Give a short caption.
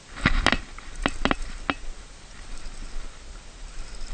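Sharp clicks and knocks from a baitcasting reel and rod being handled.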